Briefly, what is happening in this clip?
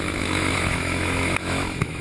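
Yamaha Raptor quad's single-cylinder four-stroke engine running under way, revving up and down as the throttle is worked, with scattered knocks and clatter from the rough track.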